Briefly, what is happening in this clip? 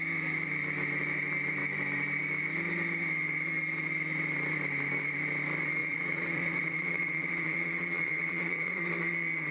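Quadcopter's four electric motors and propellers heard from a camera mounted on its own frame: a steady buzzing drone with a high whine, its low tones wavering up and down as the throttle changes.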